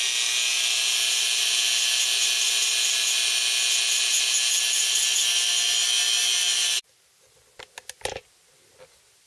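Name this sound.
rotary tool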